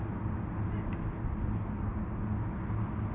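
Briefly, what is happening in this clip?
Steady outdoor drone of distant engines, road traffic and jet skis on the river, with several low engine tones held throughout.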